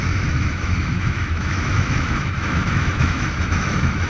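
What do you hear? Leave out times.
Motorcycle engine running at road speed, mixed with wind rushing over the mounted camera's microphone.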